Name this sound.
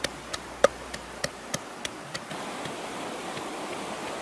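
mortar and pestle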